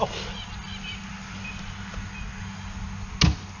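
One sharp thud about three and a half seconds in: a cornhole bean bag landing on a plywood board and knocking off another bag. A faint steady hum runs underneath.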